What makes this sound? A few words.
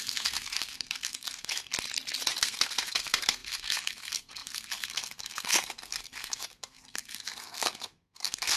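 plastic wrapper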